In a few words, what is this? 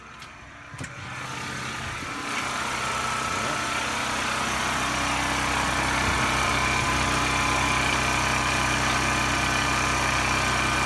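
generator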